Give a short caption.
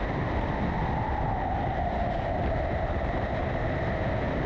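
London Underground Jubilee Line 1996 Stock tube train running at speed through a tunnel: a loud, steady rumble of wheels and motors with a constant high whine.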